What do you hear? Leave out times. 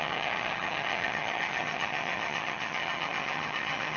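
HO-scale model GMAM Garratt steam locomotive's Loksound 5 sound decoder playing steam sounds through its small speakers, mixed with the rolling clatter of the model coaches' wheels on the track. The sound fades gradually as the train moves away.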